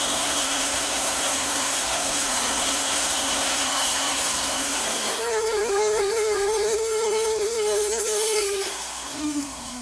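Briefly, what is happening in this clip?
Bandsaw running and cutting through half-inch wood stock for wedges.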